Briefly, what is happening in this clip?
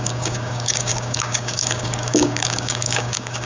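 Hands handling and cutting old taped-up motor wire leads with pliers.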